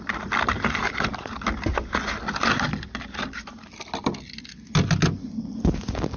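Plastic blister pack of a die-cast toy car crackling and clicking as it is handled and turned over, followed by a few dull knocks about four and a half and five and a half seconds in.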